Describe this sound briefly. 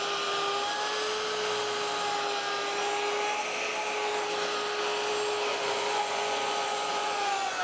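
Plunge router on a router sled running at full speed while its bit surfaces an end-grain cutting board, a steady high whine whose pitch dips slightly a few times.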